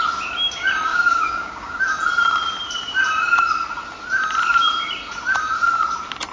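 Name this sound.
bird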